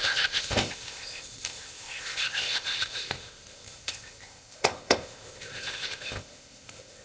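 Diced onion and carrot sizzling in butter and olive oil in a sauté pan while a utensil stirs and scrapes them around, with a few sharp knocks, two close together just past the middle.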